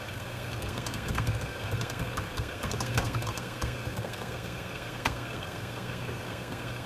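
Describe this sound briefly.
Typing on a computer keyboard.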